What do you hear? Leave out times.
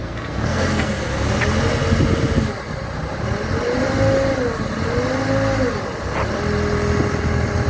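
Manitou MT1440 telehandler's diesel engine running and being revved up and down again and again in short blips, with a few sharp knocks in between.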